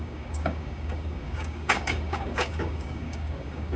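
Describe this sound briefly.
Scattered metal clicks and clanks, about a dozen sharp knocks at uneven spacing.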